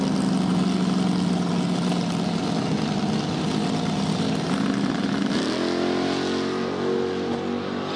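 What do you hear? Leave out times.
Drag-racing car engines idling and revving at the starting line, their pitch swinging up and down.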